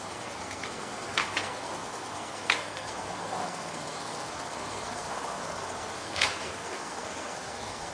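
Outdoor background hiss, steady throughout, broken by a few sharp clicks: two close together about one and a half seconds in, one a second later, and a louder one about six and a half seconds in. A couple of faint short chirps sound around the middle.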